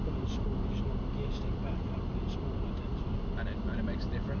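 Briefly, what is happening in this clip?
Bentley W12 engine pulling hard under full throttle, heard from inside the cabin.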